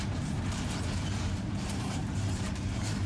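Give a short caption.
LEW EL2 electric locomotive under way, heard from inside the cab: a steady low hum with rumbling wheel and rail noise.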